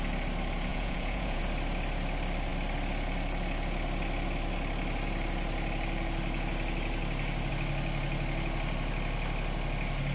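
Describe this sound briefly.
Yanmar 424 compact tractor's diesel engine running at idle, its hum shifting in pitch a few times.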